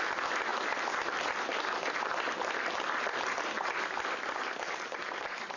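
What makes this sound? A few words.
applause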